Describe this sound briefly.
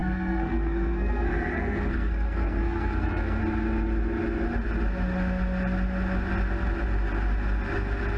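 Onboard sound of a Sprite/Midget race car's four-cylinder engine running hard, the note climbing in pitch and stepping back down at gear changes, over a steady rush of wind through the open cockpit.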